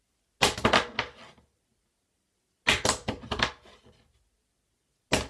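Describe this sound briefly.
A small roll of black tape flipped again and again onto a Rubik's cube on a wooden tabletop.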